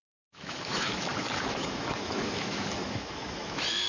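After a short dead-silent gap, faint handling noise with scattered light clicks. Near the end a small electric tattoo machine starts buzzing steadily, used to tattoo an identification number on the sedated bear.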